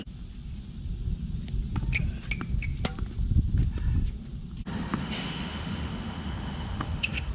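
Tennis balls struck by rackets and bouncing on a hard court, heard as scattered sharp pops, with brief squeaks of sneakers on the court surface. A steady low wind rumble runs underneath.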